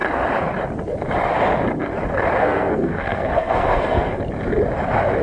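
Skis sliding and scraping over snow on a fast downhill run, with wind rushing over the camera's microphone; the hiss swells and fades about once a second with the skier's turns.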